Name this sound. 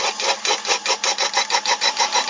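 file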